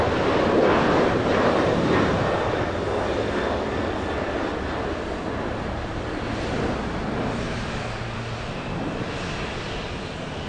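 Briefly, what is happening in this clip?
Jet engines of a Boeing 737-800 at takeoff power during the takeoff roll.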